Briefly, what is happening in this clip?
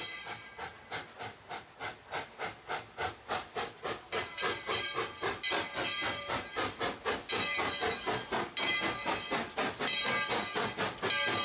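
Narrow-gauge ten-wheeler (4-6-0) steam locomotive No. 12 chuffing as it works a passenger train, its exhaust beats coming quick and even.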